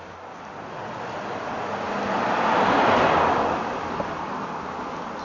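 A car passing by: the noise of its tyres and engine rises, peaks about two and a half seconds in, and fades.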